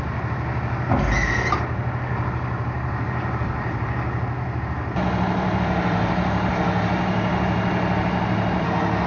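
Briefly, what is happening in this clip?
Tractor engine running and driving a SuperMix feed mixer wagon as it discharges mixed feed from its side conveyor: a steady machine rumble.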